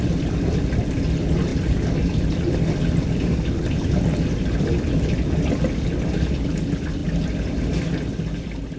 Sound effects > Objects / House appliances
dishwasher-running-close
A sound of dishwashed running from a close distance. Recorded with Zoom H6 and SGH-6 Shotgun mic capsule.